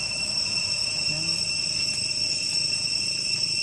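Insects droning with a steady, unbroken high-pitched tone.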